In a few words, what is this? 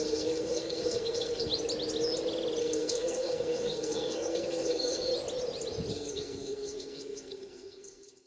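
sheep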